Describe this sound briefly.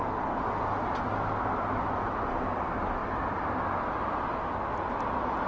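Steady hum of distant road traffic, with no single sound standing out.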